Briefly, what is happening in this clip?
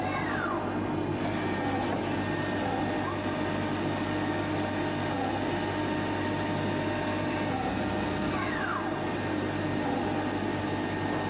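INDEX G200 CNC lathe running a machining cycle: a steady mechanical hum with several whining tones, some of which rise or fall in pitch a few times as the machine works.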